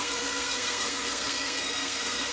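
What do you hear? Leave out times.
Record Power BS 250 bandsaw running steadily, its blade cutting through a wooden board fed by hand: a continuous machine hum under the rasp of the cut.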